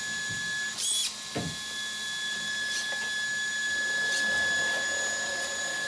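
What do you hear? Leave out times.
Electric drive motor and gears of a Traxxas 4-Tec 2.0 RC car whining at low speed as it shuffles forward and back on carpet, the pitch rising and falling with the throttle.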